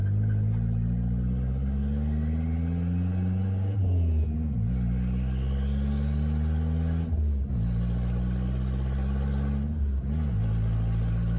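Turbocharged Nissan Hardbody pickup accelerating through the gears, heard from inside the cab. Engine revs climb and drop at three upshifts, about 4, 7 and 10 seconds in, with a high whistle rising alongside each pull. The freshly installed stage 2 clutch takes each shift.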